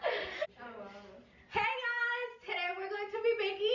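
Girls' voices laughing and talking excitedly, with long drawn-out vocal sounds in the second half.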